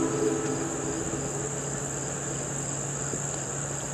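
Steady high-pitched chirring of crickets, with a faint steady low hum underneath. A faint held tone in the first second and a half fades out.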